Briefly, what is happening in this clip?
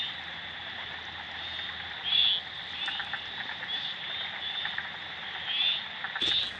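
Chorus of frogs calling around floodwater: many short, high-pitched calls repeating and overlapping over a steady background of calls.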